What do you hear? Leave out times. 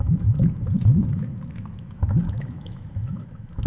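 Underwater noise picked up by a GoPro in its housing on a fishing line.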